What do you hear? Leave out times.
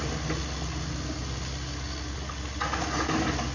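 CAT 307E mini excavator's diesel engine running steadily as it works. Several times, stones and gravel clatter and knock as the bucket dumps rock onto a spoil pile.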